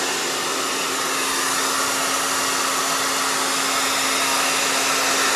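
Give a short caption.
Handheld hair dryer switching on and running steadily, a rush of air over a low steady hum.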